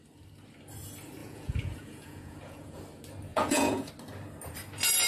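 Metal kitchen utensils clinking against a steel mesh strainer: a sharp clink a little past halfway, then a longer metallic scraping clatter near the end.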